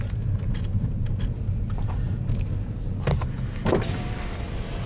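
Car engine idling, a low steady rumble heard from inside the car, with a few faint clicks and one short, sharper sound about four seconds in.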